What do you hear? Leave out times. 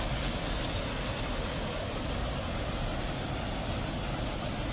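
Steady rush of fast-flowing stream water, an even hiss with no breaks.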